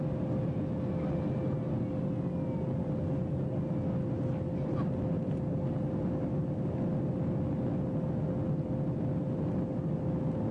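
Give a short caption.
Steady engine and airflow noise inside an airliner cabin in flight, with one constant tone running through it.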